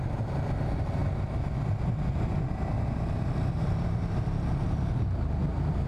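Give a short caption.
Motorcycle engine running steadily at cruising speed, with an even rush of wind and road noise over it.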